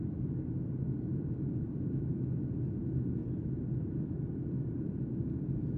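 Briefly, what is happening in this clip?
Steady, loud cabin drone inside a Boeing 737-800 in descent: a low hum from its CFM56 engines under the rush of air past the fuselage, with a faint steady high whine.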